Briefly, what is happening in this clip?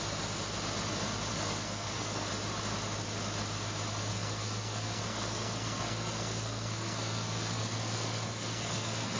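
Light aircraft's piston engine and propeller droning steadily inside the cabin.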